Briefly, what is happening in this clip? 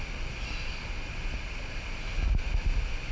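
Small waterfall cascade rushing steadily. A few short low thumps sound over it.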